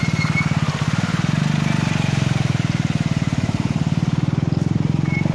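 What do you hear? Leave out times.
Engine of a motor vehicle running steadily.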